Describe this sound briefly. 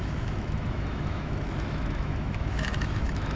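Small boat's petrol outboard motor running steadily at low speed, with wind buffeting the microphone.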